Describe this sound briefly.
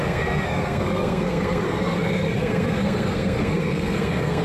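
Handheld gas blowtorch burning steadily as it sears chicken pieces on a charcoal-style grill.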